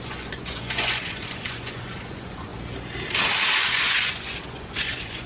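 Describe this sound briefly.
Close crunching of a crunchy taco being bitten and chewed.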